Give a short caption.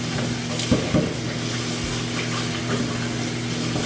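A steady low electrical hum over a faint hiss.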